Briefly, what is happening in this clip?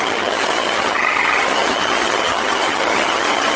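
Gray tree frogs calling.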